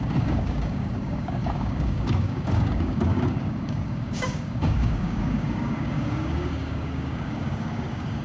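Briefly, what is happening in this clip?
Mack LR garbage truck working its route.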